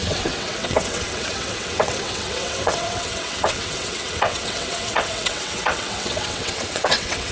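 Chef's knife chopping carrot and onion on a wooden cutting board: about ten sharp knocks, roughly one a second. Under them is a steady sizzle of lamb pieces browning in very hot butter in a pot.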